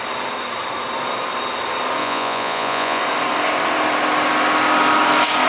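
Diesel engine of a Hino 500 FG8J cargo truck running under load as the truck approaches, growing steadily louder. A brief hiss comes near the end.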